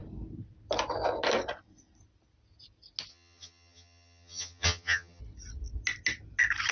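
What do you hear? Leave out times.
Small plastic slime containers being handled and opened: crinkly peeling and rustling bursts.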